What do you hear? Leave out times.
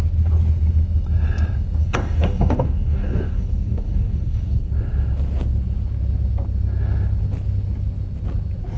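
Hand file rasping across the steel ends of a shotgun's hinge pin held in a vise, filing the sawn-off pin ends down flush with the action. The first strokes are light and scattered.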